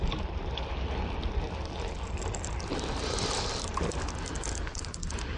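Wind rumbling on the microphone, with a few light clicks and taps from a fishing rod, baitcasting reel and rig being handled about halfway through.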